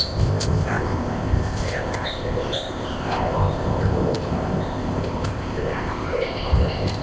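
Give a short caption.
Clothes hangers clicking and scraping along a clothes rack as jerseys are pushed aside one after another, with fabric rustling. Sharp clicks come scattered all through it.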